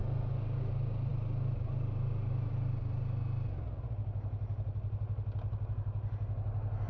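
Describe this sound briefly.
Yamaha MT-03's parallel-twin engine heard from the rider's seat, running steadily.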